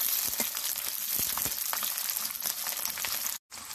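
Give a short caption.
Capsicum and onion pieces sizzling in hot mustard oil in an iron kadai, lightly frying, with a metal slotted spatula scraping and tapping the pan now and then as they are stirred.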